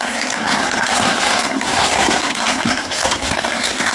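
Newspaper crinkling and rustling continuously as a wrapped parcel is pulled open by hand.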